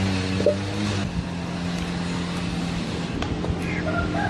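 A rooster crowing once, starting about three and a half seconds in, over a steady low hum.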